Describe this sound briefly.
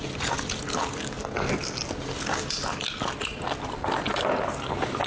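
A person biting, chewing and gnawing on a piece of beef bone with marrow, close to the microphone: many irregular sharp clicks and wet mouth sounds.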